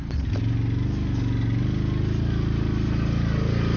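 ATV engine running steadily as the quad drives along, coming in about half a second in.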